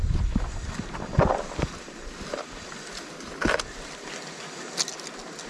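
Wind buffeting the microphone, loudest in the first second, with a few short rustles and knocks.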